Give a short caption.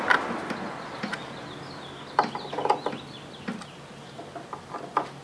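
Light metal clicks and ticks of a hand screwdriver turning the screws that hold a control board in a Tesla large drive unit's inverter housing.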